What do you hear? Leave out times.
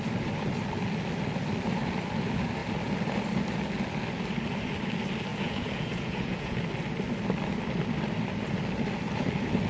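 Electric longboard's wheels rolling steadily over a gravel trail: a low, even rumble.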